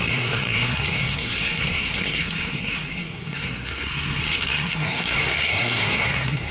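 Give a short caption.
Motocross dirt bike engines revving as riders come through a dirt corner one after another. The engine note rises and falls with each throttle change and swells as each bike passes, several times over.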